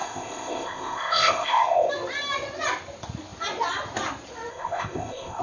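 Children's high-pitched shouts and calls, several in a row, with splashing water underneath.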